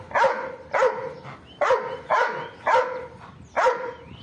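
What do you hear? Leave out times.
A tethered dog barking angrily in quick runs of several barks.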